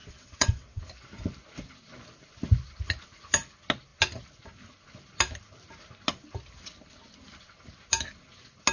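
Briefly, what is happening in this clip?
Metal spoon stirring a chopped-vegetable mixture in a glass mixing bowl.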